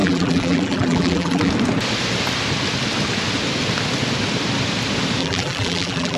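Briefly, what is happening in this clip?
Steady rushing noise from riding a recumbent bicycle: wind on the camera microphone and tyres rolling on the path.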